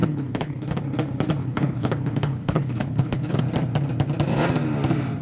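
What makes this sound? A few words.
motorcycle engine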